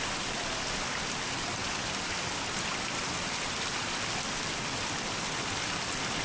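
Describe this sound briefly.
Steady rush and splash of a thin mountain waterfall spilling down rock faces.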